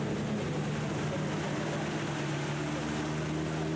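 Off-road 4x4 engine running under load with a steady drone; its pitch rises slightly near the end.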